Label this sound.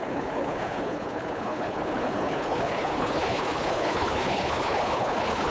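wind noise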